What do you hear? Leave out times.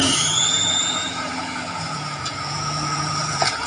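Small 4x4 off-roader's engine labouring as it crawls up a rough forest track.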